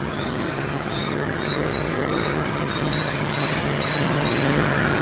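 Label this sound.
bird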